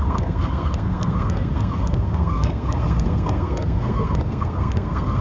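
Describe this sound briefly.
Thin jump rope slapping the pavement on each turn, a quick, even rhythm of sharp clicks over a steady low rumble.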